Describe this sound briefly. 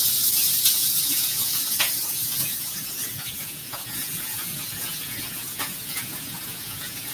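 Broccoli rabe sizzling in hot garlic oil in a frying pan, with scattered small pops and crackles. The sizzle is loudest as the greens go in and fades steadily.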